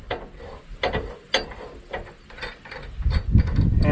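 Irregular metallic clicks and clanks from a homemade fence-wire winder mounted on the front of a lawn tractor as its parts are handled and fitted by hand. The sharpest click comes about one and a half seconds in.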